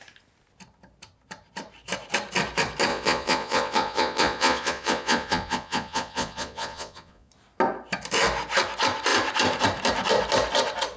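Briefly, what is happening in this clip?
A quick run of light mallet taps on wood.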